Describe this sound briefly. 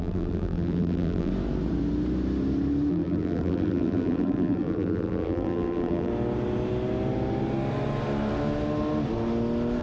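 Sportbike engine pulling away and accelerating through the gears. The revs climb steadily and fall back at each of several upshifts.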